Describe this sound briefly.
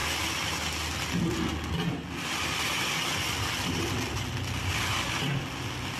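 Fireworks barrage going off nonstop: dense crackling and bursts over a low rumble.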